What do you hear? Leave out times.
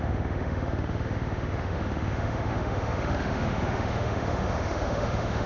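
Large twin-engine military transport helicopter running, its rotor and turbine noise continuous, with abrupt shifts in the sound a few times where shots change.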